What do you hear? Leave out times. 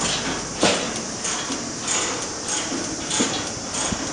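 Construction site noise: a steady hiss with irregular sharp knocks and clanks.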